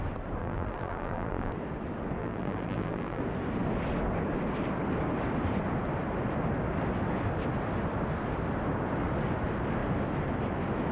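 Whitewater rapid rushing, a steady, loud roar of churning river water.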